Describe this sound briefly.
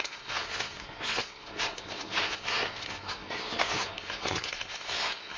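Plastic wrapping and foam packing crinkling and rustling as a laptop is unwrapped by hand: a dense run of irregular crackles.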